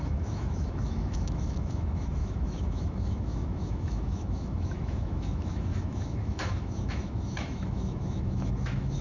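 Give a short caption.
A plastic-headed back scratcher rakes back and forth through a Dandy Dinmont Terrier's coat, making a steady stream of quick scratching strokes.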